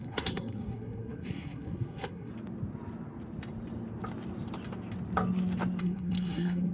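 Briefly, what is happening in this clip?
Small metallic clicks and clinks of a hand crimper and a copper wire terminal as a stripped battery cable end is fitted and crimped tight.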